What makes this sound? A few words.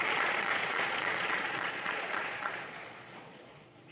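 applause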